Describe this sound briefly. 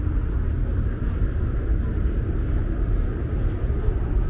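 Busy city street ambience.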